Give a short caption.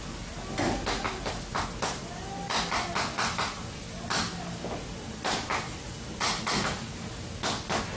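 Chalk writing on a chalkboard: an irregular run of sharp taps and short scratchy strokes as characters are written.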